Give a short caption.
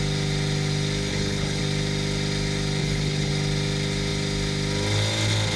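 Supercharged 999cc five-port A-series inline-four engine running on an engine dyno.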